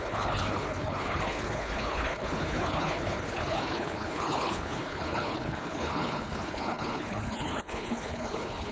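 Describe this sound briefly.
Volvo L150H wheel loader's six-cylinder diesel engine running steadily at idle.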